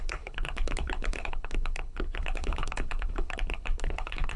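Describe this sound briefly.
Continuous fast typing on a Keychron Q1 knob mechanical keyboard fitted with lubed Tealios linear switches, PE-foam and tape mods and PBT dye-sub keycaps: a dense run of keystrokes with two short breaks.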